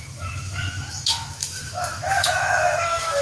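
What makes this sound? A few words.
rooster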